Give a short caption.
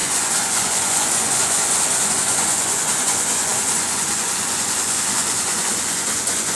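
Garlic-breaking and clove-grading machine running steadily: a continuous mechanical din as garlic cloves stream out of its chutes into the bowls.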